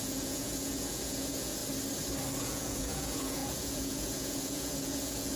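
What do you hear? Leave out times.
Steady running hum of a Fanuc Robodrill CNC drill-and-tap center.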